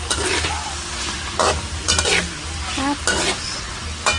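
Ground beef and diced eggplant sizzling in a metal wok while being stir-fried, with the metal spatula scraping and clacking against the pan about once a second.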